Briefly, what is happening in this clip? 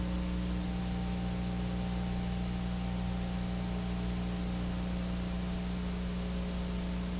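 Steady electrical mains hum with a faint hiss beneath it.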